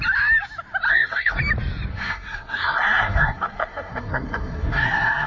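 A young woman laughing hard in high-pitched, honking bursts, ending in a couple of long squeals that fall in pitch, over wind buffeting the microphone as the slingshot ride swings.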